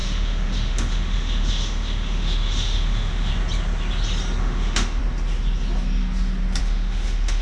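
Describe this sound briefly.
Birds chirping over a steady low rumble of outdoor background noise.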